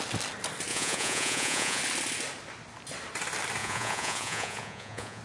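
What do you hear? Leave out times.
Airsoft M60 firing long full-auto bursts, a rapid even clatter.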